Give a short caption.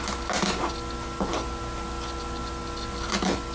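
A knife cutting and scraping into moist packed sugar: a few short, soft scrapes and clicks.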